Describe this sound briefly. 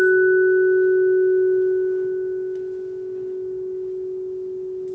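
Bowed vibraphone bars ringing in long, pure sustained tones: a low tone held throughout.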